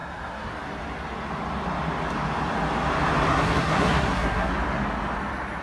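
A motor vehicle passing by: a steady rushing sound with a low hum that grows louder to a peak about three to four seconds in, then fades away.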